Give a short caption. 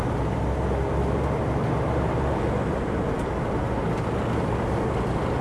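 A DAF XF 106 semi truck's PACCAR MX-13 six-cylinder diesel running under way, a steady low rumble mixed with road noise.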